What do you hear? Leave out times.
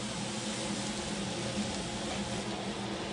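Food sizzling steadily on a hot cooking surface, over a constant low hum, with a few faint clicks.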